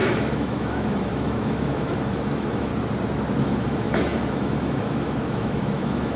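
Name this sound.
baseball bat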